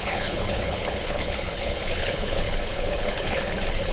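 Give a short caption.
Steady rumbling hiss of a pan of mushroom masala cooking on the stove.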